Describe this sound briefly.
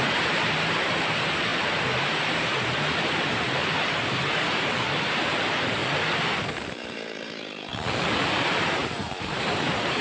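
Stihl MS 382 two-stroke chainsaw running hard under load as it rips lengthwise through a squared timber beam.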